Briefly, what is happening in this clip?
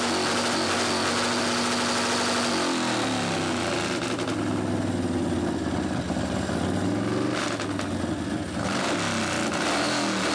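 Custom chopper motorcycle's engine being revved hard, its pitch gliding up and down.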